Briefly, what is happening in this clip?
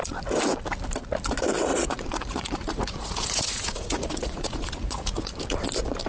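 Close-miked eating sounds: a person chewing and biting food.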